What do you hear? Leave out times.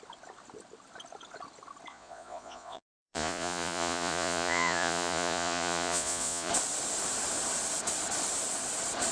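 Airbrush hissing in short, uneven bursts while paint is sprayed.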